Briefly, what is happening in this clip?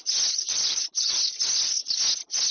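Sparrows chirping loudly in a rapid, unbroken chatter, a sparrow lure recording made to draw wild sparrows in, with several short breaks where it stops for a moment.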